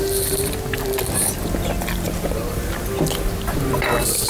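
Close eating sounds: biting into and chewing a khinkali dumpling, with small mouth clicks and a louder burst of crackle about four seconds in.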